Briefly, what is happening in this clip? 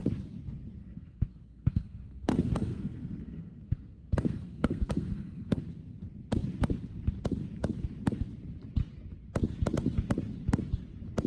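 Aerial fireworks display: shells bursting in quick, irregular succession, sharp bangs over a continuous low rumble.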